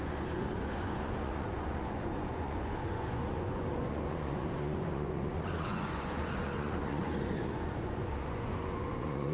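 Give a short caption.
Rental go-kart racing on track, heard on board.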